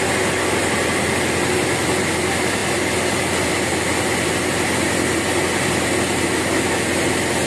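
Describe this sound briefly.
Sawmill band saw and its drive running steadily, not cutting: a constant loud machine noise with a steady high hum.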